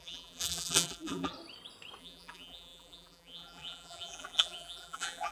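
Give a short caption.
Small birds chirping in quick repeated notes, with a few gliding whistled calls among them.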